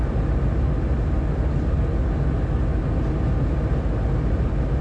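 Diesel freight locomotive's engine running with a steady low rumble, heard from on top of its hood as the train reverses at low speed during shunting.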